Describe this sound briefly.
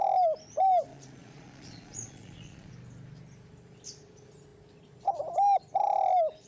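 Spotted dove cooing loudly.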